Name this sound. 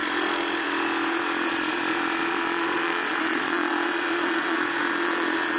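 drum sander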